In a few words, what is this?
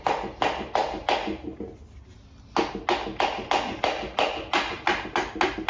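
hammer tapping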